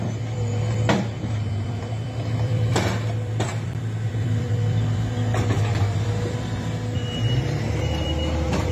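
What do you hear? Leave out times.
Excavator diesel engines running steadily.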